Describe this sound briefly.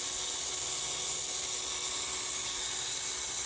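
Corded electric hair clippers running steadily as they shave a cat's belly fur.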